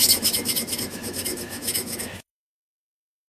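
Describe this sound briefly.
Small needle file rasping in quick back-and-forth strokes on the hardened filler along the seam between a cast replacement piece and a porcelain vase's rim, bringing the fill down flush with the original surface.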